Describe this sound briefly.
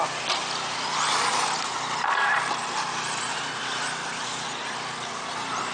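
Electric 1/10-scale 4WD RC buggies racing on a dirt track: motor and drivetrain whine rising and falling in pitch as the cars accelerate and slow, over the hiss of tyres on dirt. A few sharp clacks, as of a car landing or hitting the track boards, stand out.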